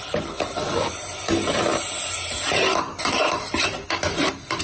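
A spoon scraping and knocking against a pot as thick maize-flour dhido is stirred and beaten, in quick irregular strokes that get busier about halfway through.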